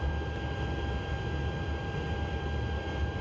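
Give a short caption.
Steady flight-deck background noise of a Boeing 777-300ER in flight: an even rush of airflow over a low rumble, with a faint steady hum, unchanging throughout.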